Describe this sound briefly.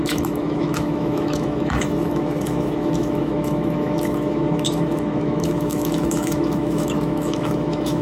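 Close-up eating sounds: a person chewing and biting into chicken, with scattered small clicks and smacks, over a steady low hum.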